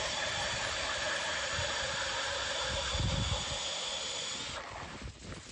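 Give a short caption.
Cordless drill turning an ice auger as it bores through ice: a steady motor whir with the noise of the cutters chewing ice.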